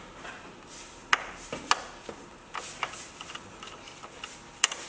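Hand tools, a hex key and a screwdriver, clicking and tapping against the motorcycle's metal bolts and fittings: a few sharp clicks, one a little over a second in, another half a second later and one near the end, with small ticks and rubbing between.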